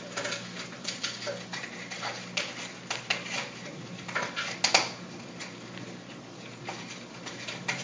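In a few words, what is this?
macaw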